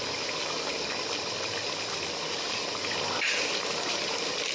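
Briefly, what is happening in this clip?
Chicken curry simmering in an aluminium pot with a steady bubbling.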